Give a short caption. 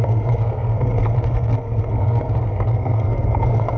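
Wind rushing over a handlebar-mounted GoPro Hero 4's microphone on a moving bicycle: a steady low rumble.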